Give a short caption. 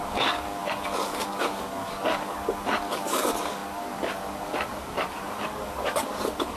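Close-up eating sounds: chewing and small mouth and lip clicks as food is eaten by hand.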